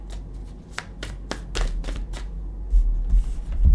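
A deck of tarot cards being shuffled by hand: a run of sharp card snaps, about three or four a second, then a few dull thumps near the end.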